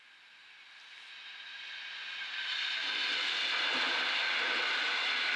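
Passenger train passing a railroad crossing. Its noise builds over the first three seconds to a loud, steady rush with a high whine.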